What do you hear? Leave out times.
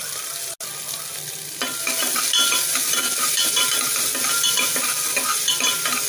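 Mustard seeds and chopped shallots frying in hot oil in an aluminium pressure cooker.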